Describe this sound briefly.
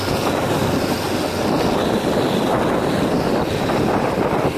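Heavy diesel engine running steadily, with wind buffeting the microphone.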